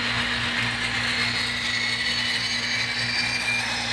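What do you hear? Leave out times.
HO-scale diesel locomotives running on a DCC model railroad, their sound decoders playing a steady engine hum with a whine that rises and falls.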